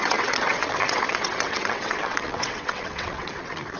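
Audience applauding, the clapping thinning and fading toward the end.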